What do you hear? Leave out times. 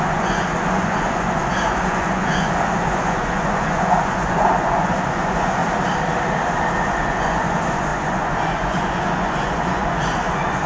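Interior running noise of a Kuala Lumpur MRT metro train in motion: a steady rumble of wheels on the track with a constant low hum, level and unchanging throughout.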